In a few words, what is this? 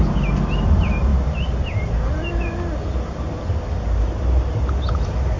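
birds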